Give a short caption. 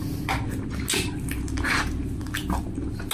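Eating a juicy red grapefruit wedge.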